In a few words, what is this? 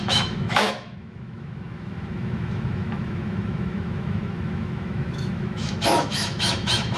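cordless drill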